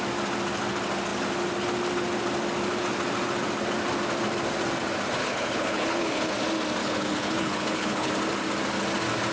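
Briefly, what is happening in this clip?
City street traffic.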